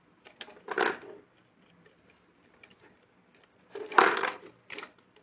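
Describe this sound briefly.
Handling noise of wiring a plastic electrical switchboard: scattered clicks, scrapes and rustles of hands twisting copper wires and working them onto the board's brass terminals.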